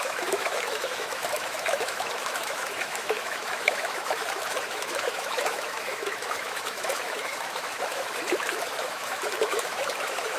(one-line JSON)
{"title": "Sirutėnai, Lithuania, at streamlet", "date": "2022-05-29 16:45:00", "description": "standing at the small streamlet", "latitude": "55.55", "longitude": "25.63", "altitude": "148", "timezone": "Europe/Vilnius"}